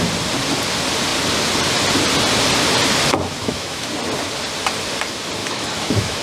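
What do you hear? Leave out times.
Steady rushing water from the mill stream, with scattered knocks and clanks as welding cables and a welder are handled on the water wheel's walkway.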